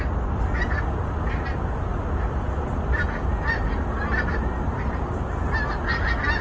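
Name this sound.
geese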